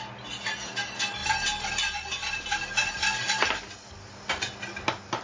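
Wire balloon whisk stirring a thin white flour mixture in a stainless steel saucepan, its wires clicking fast against the pan for about four seconds, then a few separate knocks against the metal.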